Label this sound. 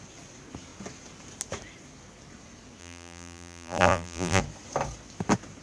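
handling noise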